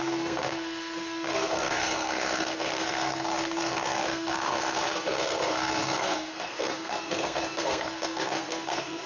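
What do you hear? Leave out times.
Electric hand mixer running, its beaters whisking plum marmalade into whipped cream in a plastic bowl, with frequent clicks of the beaters against the bowl.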